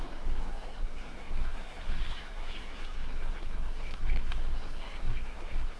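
Outdoor park ambience: a low rumble that rises and falls, with a few short bird chirps in the middle.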